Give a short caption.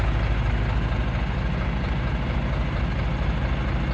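Scania P92H truck's six-cylinder diesel engine idling steadily.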